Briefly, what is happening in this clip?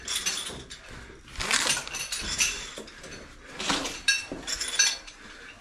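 Rustling and scraping of a caver's clothing and gear against rock in a tight passage.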